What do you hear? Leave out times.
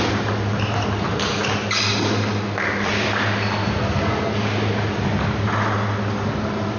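Table tennis ball clicking against bats and table in rallies, with short pauses between points. A steady low hum runs underneath.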